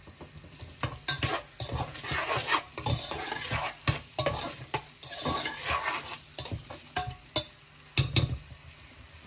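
A utensil stirring and scraping vegetables frying in a pan, with steady sizzling and repeated knocks against the pan. The stirring dies down near the end, leaving the sizzle.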